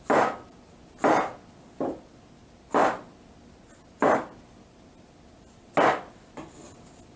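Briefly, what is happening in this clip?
Large kitchen knife chopping a red bell pepper on a plastic cutting board.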